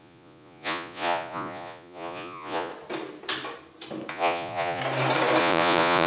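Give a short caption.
Singer domestic sewing machine stitching a zigzag seam through denim.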